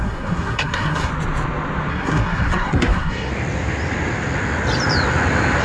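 Camper van's sliding side door being worked: a few sharp clicks, then a heavy thump about two and a half seconds in as it shuts, over a steady outdoor background noise.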